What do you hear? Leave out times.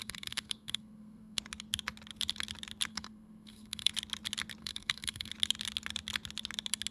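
Continuous typing on a Wilba.Tech Thermal mechanical keyboard fitted with H1 switches lubed with Krytox 205g0 and filmed, GMK keycaps on an aluminium plate: a dense run of keystrokes with a few short pauses.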